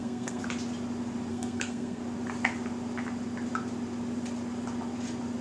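Light, scattered clicks and taps of small plastic stacking cups being handled by a parrot's beak and a hand, the sharpest one nearly two and a half seconds in, over a steady low hum.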